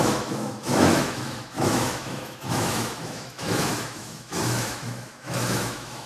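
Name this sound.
wiping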